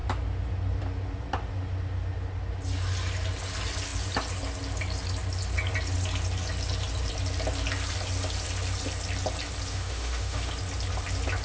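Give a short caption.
Pieces of wolf herring (ikan parang) frying in hot oil in a wok, sizzling steadily with scattered pops.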